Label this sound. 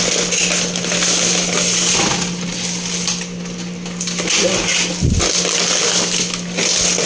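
plastic bag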